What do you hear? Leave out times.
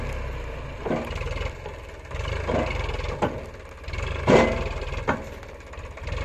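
Heavy diesel machinery engine running with a steady low hum.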